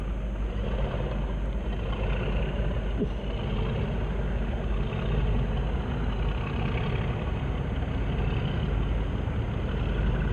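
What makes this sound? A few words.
diesel locomotive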